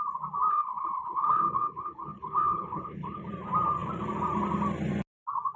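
Zebra dove giving its continuous rolling, purring 'bekur' call, which breaks off suddenly about four and a half seconds in. It is the regularly sun-bathed bird, calling readily.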